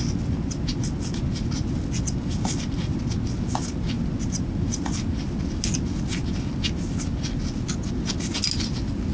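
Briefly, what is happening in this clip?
Needle-nose pliers working a small rusty coiled spring, making light scattered metallic ticks and scrapes.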